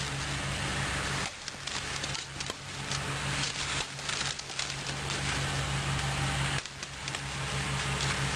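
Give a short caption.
ST3-F survival knife's blade chopping into wood: sharp knocks at irregular intervals.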